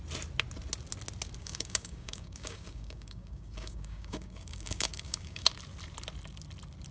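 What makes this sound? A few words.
slime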